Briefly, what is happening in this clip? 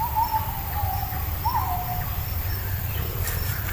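Insects chirping steadily over a low rumble.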